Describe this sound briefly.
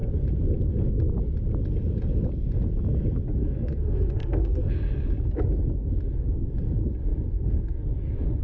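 Wind buffeting the microphone of a bike-mounted camera while a cyclocross bike is ridden at speed over a rough dirt course: a steady low rumble with scattered clicks and rattles from the bike.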